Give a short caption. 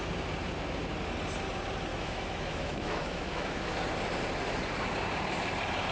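Large diesel bus engine idling close by: a loud, steady rumble.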